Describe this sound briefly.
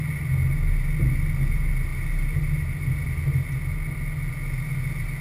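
Wind buffeting the microphone of a camera in open stadium stands: an uneven low rumble that swells and eases in gusts, over a faint steady hiss.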